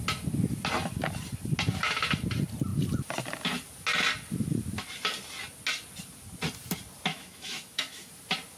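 A knife and a steel plate clattering as cleaned quail are handled, then a knife chopping the quail on a wooden log block. The chops come as separate sharp knocks, about two a second, in the second half.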